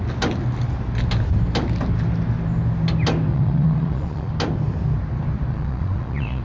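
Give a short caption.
A vehicle engine running steadily, its low hum shifting slightly in pitch.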